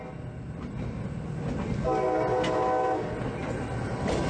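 CSX diesel freight locomotive passing close by with a steady rumble. Its horn sounds one long blast about two seconds in, and near the end the wheels clack over the rail joints.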